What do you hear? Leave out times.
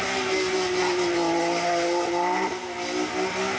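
BMW E46 M3 CSL's straight-six held at high, nearly steady revs through continuous donuts, with tyres squealing and scrubbing on wet tarmac.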